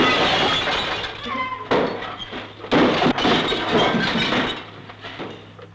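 Boys shouting and shrieking in several loud bursts as they scuffle and wrestle in a courtyard.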